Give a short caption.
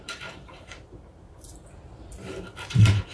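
Small crystal stones clicking and clattering as they are picked from a tray and set down on a board: scattered light taps and knocks.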